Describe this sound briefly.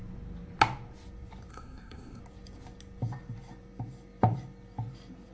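Rolling pin working over a flat round of naan dough on a wooden board (chakla).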